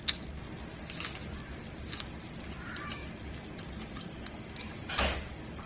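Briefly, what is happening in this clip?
A strawberry topped with canned whipped cream being eaten.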